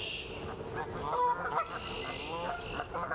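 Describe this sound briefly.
A group of Canada geese honking over and over, their calls overlapping. Smaller birds sing three short, high-pitched bursts above the honking.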